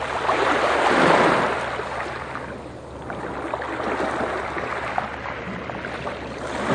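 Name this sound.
sea waves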